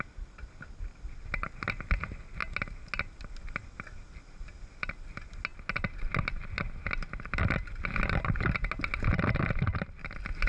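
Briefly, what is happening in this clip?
Mountain bike riding down a rough dirt trail.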